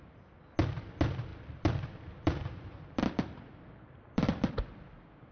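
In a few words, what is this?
fireworks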